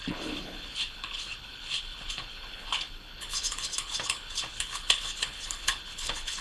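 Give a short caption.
Toothbrush bristles scrubbing inside the plastic impeller housing of an aquarium powerhead, a rapid, irregular scratching and clicking.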